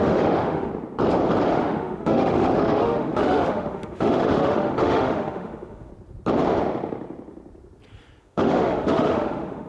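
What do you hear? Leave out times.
Handgun fire from other shooters at a concealed-carry qualification.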